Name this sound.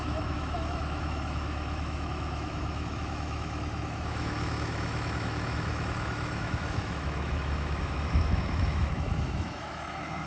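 tractor engine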